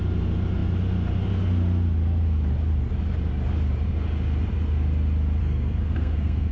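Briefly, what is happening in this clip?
Honda Talon X side-by-side UTV engine running steadily at low trail speed, its pitch rising and falling a little with the throttle, heard from the driver's seat.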